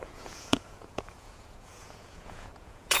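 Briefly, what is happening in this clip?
A few footsteps on wood-chip ground.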